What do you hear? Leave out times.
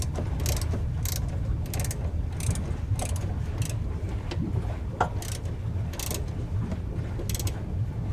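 Hand ratchet with a Torx bit clicking in repeated short strokes as it runs in a rear motor mount bolt. A steady low rumble sits underneath.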